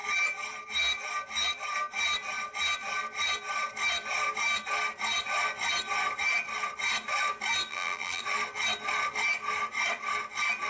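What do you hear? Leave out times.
Hand hacksaw cutting through steel rebar held in a bench vise: fast, even back-and-forth strokes of the blade rasping on the metal. A steady high ringing from the steel runs under the strokes.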